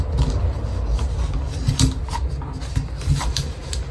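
Chenille-stem pipe cleaner being twisted by hand around a wooden paint stick: faint scratchy rubbing with a few small clicks and scrapes.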